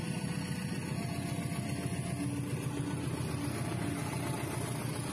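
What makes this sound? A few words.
passing train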